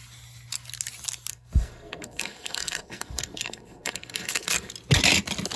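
Foil trading-card booster pack being slit open with a utility knife and crinkled in the hands: a run of crackles and rips, with two dull knocks about two and five seconds in.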